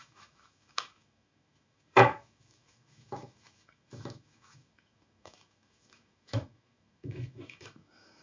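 Hands handling a deck of fortune-telling cards on a table: scattered soft taps, knocks and rustles, the loudest a single knock about one and a half seconds in, with a cluster of handling noises near the end.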